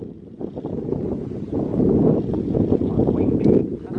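Wind buffeting the microphone: a low, unpitched rumble that grows louder about halfway through and drops away just before the end.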